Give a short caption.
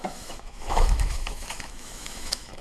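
The seal on a plastic-wrapped model-kit box being broken and the packaging torn open: scattered crinkling, crackling and sharp clicks.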